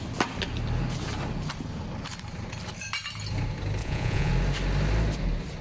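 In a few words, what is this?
truck engine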